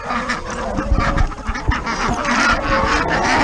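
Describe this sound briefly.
A mixed flock of chickens and Indian runner ducks calling over one another, clucks and quacks overlapping as the birds crowd in to feed.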